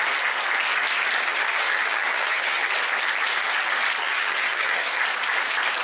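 Audience applauding, a dense, steady clapping of many hands.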